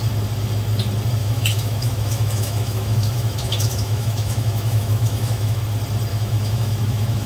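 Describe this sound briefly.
Steady low hum with faint, scattered small clicks and taps as eggs are peeled at the kitchen sink.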